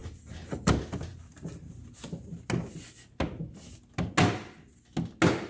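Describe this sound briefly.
Hard plastic pieces of a Frozen 2 Ultimate Arendelle Castle playset being pressed and snapped onto their posts: a series of sharp plastic clicks and knocks.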